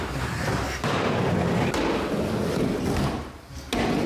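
Skateboard rolling on a hard indoor floor, with sharp board slaps about a second in, two seconds in and again near the end.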